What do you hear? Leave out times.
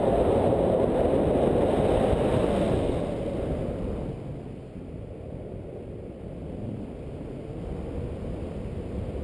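Wind buffeting the microphone of a camera held out on a pole in tandem paraglider flight.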